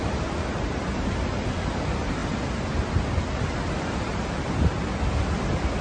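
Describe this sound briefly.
Steady roar of hurricane wind and rushing floodwater, with wind buffeting the microphone.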